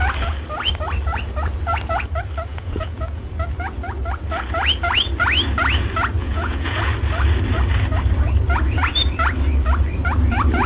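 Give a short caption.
Lure call used by trappers to draw in perentie monitor lizards.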